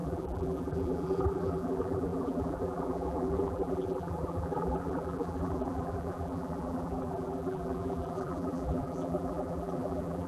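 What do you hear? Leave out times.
Distant freight train's diesel locomotives running steadily, a low drone with a constant hum.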